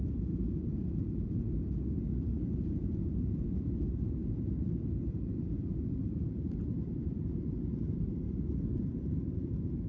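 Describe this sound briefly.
Cabin noise inside a Boeing 737-800 during takeoff and climb-out: a steady low rumble of the CFM56 jet engines and rushing air.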